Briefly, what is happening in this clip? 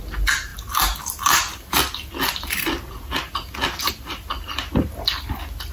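A person chewing and crunching raw green vegetables close to the microphone.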